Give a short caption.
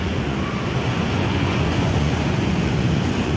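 Tour coach's engine idling with a steady low hum, under a constant wash of street traffic noise.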